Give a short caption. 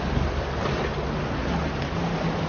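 Black Sea waves washing and splashing against the boulders of a rocky shore.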